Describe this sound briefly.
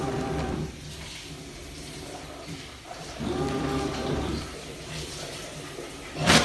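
Restroom sounds: water running from a tap, with two spells of a motor whirring.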